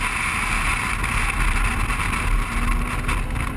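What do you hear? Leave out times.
A BMW 135i lapping a race track: a loud, steady rush of wind and road noise, with the car's turbocharged 3.0-litre inline-six running underneath.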